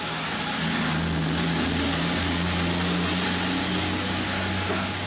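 A low engine hum, like a motor vehicle running close by, swells about half a second in, holds steady, and fades near the end, over constant background noise.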